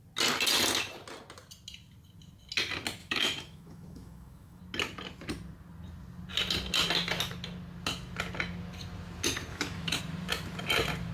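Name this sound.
toy bricks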